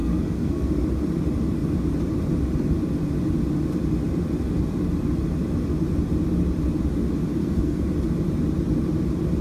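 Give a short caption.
Cabin noise of a Boeing 737-700 on the ground with its CFM56-7B engines at idle: a steady low hum and rumble that does not change in pitch or level.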